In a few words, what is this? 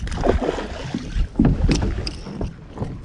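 water splashing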